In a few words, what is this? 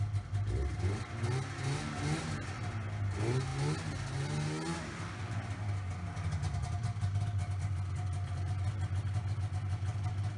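snowmobile engine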